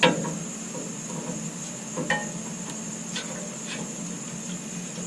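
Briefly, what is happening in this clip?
Metal clicks and clinks of a Ford F-150 rear brake caliper being handled and seated back over its new pads and shims.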